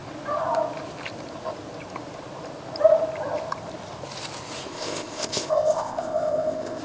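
Gloved fingers rubbing and rustling on a plastic oil bottle, with short whining squeaks every two to three seconds.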